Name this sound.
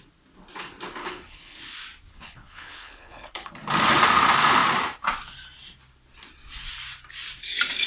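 vacuum cord reel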